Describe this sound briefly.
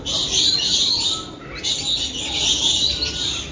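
A dense chorus of many aviary birds chirping and squawking over one another, high-pitched and continuous.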